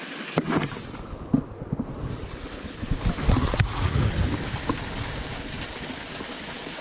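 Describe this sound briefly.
Mountain stream running over rocks: a steady rush of water.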